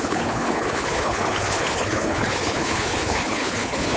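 A taxi driving past on a wet road, its tyres hissing on the wet asphalt with a steady swish.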